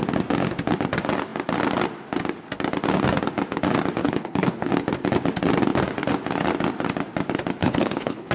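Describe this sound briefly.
Aerial fireworks barrage: many shells bursting in quick succession, the bangs running together with crackle into a near-continuous din.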